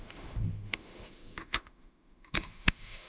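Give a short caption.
Metal clicks and clinks of air-hose fittings and quick couplers being handled and hooked to a cylinder leakage tester.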